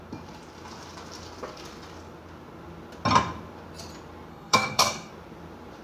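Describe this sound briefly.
Dishes and cooking utensils being handled on a kitchen counter: a dozen or so separate clinks and knocks spread out over the stretch, a couple of them with a short ring.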